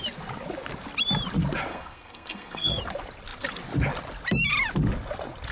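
Gulls giving short, high, arched alarm cries as they dive-bomb a kayaker, about four cries with a quick falling string of them late on, over low knocks of the kayak and water.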